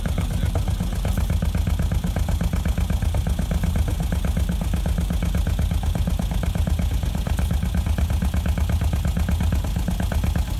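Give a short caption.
Volvo Penta MB10A single-cylinder inboard engine running a little above idle, with a steady, rapid putting beat.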